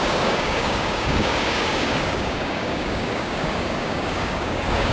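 Sea waves surging and washing against shore rocks, with a wave hitting harder and louder near the end.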